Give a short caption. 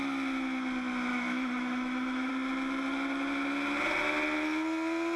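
Motorcycle engine at speed on a lap, heard from a camera mounted on the bike over steady wind rush. Its note climbs in pitch.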